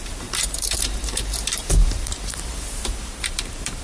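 A string of irregular light clicks and taps, with a soft thump about two seconds in, over a faint low hum.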